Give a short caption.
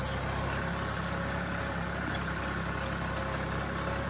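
Universal 445 tractor's diesel engine running steadily as the tractor drives along with a mounted fertilizer spreader working, with a steady whine alongside the engine note.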